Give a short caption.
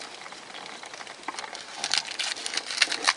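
Dry tinder and kindling crackling and rustling as a burning tinder bundle is pushed into a stack of split kindling to light a campfire. Scattered sharp clicks.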